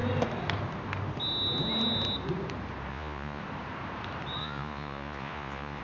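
Open-air sports venue ambience: a steady background hiss with faint distant voices and a few light knocks. A high, steady whistle tone sounds for about a second, about a second in.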